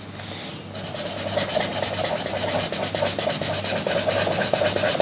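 Felt-tip marker colouring in on paper with rapid back-and-forth strokes, starting about half a second in after a short pause and running on steadily.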